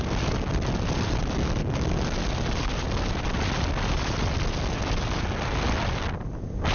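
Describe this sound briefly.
Wind buffeting the microphone on a moving BMW R1200GS Adventure motorcycle, with its flat-twin engine running underneath.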